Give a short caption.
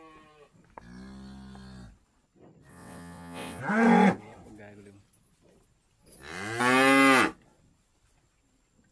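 Several cows mooing in turn.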